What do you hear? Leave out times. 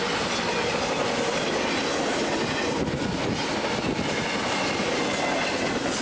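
Double-stack container train rolling past close by: steady loud rumble and clatter of steel wheels on the rails, with sharp knocks at irregular intervals and faint high wheel squeals now and then.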